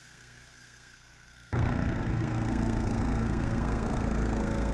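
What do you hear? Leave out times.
A few sharp knocks over a low background.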